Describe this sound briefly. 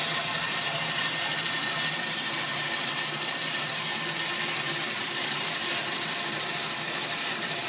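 Stone-cutting saw running steadily as it cuts through a block of nephrite jade.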